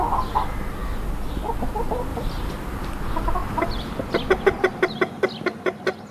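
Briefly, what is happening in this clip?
Appenzeller Barthuhn chickens clucking softly.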